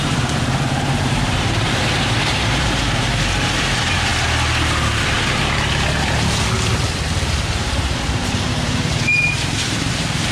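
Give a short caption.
Street traffic with motorcycles and other motor vehicles running and passing, a steady engine rumble throughout.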